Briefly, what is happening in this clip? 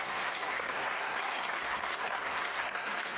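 Large theatre audience applauding steadily, with a few voices calling out above the clapping.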